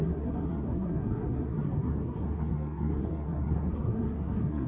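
Airliner cabin noise in flight: a steady low rumble of the engines and the air rushing past the fuselage, heard from a window seat.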